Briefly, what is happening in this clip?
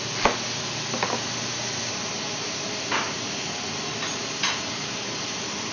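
Steady hiss of commercial kitchen equipment running, with a few scattered sharp knocks and clatters of utensils.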